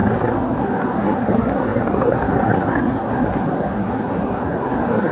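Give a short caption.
Domestic cat purring steadily while being stroked, close to the microphone.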